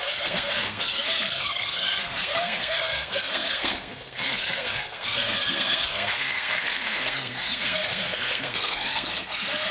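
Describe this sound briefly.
Small electric motor and gearbox of a 1980s Tandy radio-controlled pickup truck whining as it drives, the pitch repeatedly rising and falling with the throttle.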